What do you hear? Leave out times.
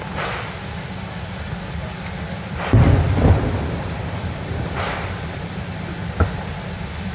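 Fireworks shells bursting overhead.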